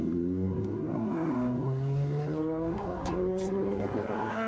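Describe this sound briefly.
Lowered BMW E46 M3's inline-six accelerating away.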